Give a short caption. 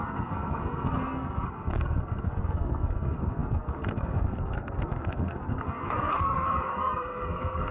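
Riding noise from a fat-tire e-bike: wind rumbling on the microphone and tyre noise, with scattered clicks and rattles.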